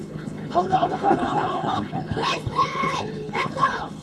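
People shouting and calling out during an outdoor football match, with several loud, high-pitched calls in the second half. A steady low hum runs underneath.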